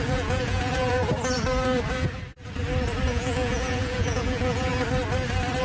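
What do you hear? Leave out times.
A swarm of honeybees buzzing: a loud, steady drone whose pitch wavers slightly.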